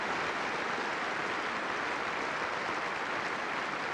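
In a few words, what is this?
crowd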